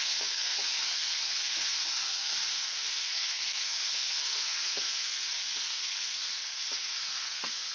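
Julienned vegetables and sauces sizzling in a hot nonstick wok on high flame while being stir-fried with a spatula, a steady hiss with scattered soft knocks of the spatula against the pan.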